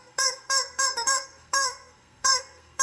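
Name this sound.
rubber chicken toy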